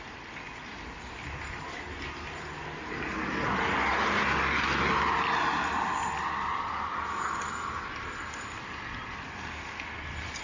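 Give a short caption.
Road traffic: cars passing, their tyre and engine noise swelling and fading.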